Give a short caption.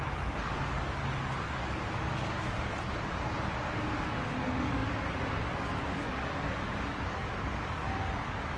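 Steady rumble and hiss of a Bombardier Global Express business jet's turbofan engines at taxi power, heard from a distance mixed with the general background noise of the airport.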